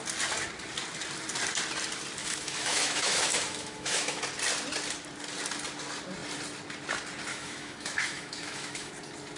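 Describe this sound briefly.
Puppies scuffling and tugging at a plush fabric toy on a foam mat: irregular rustling of cloth, patter of small paws and light knocks, with louder flurries now and then.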